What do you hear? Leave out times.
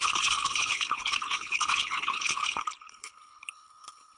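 Scuba regulator exhaust underwater.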